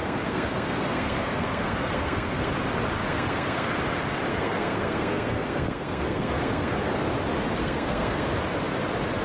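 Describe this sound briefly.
Ocean surf breaking and washing onto a sandy beach, a steady loud rush of waves with wind buffeting the microphone.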